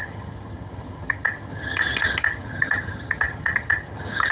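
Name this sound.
touchscreen typing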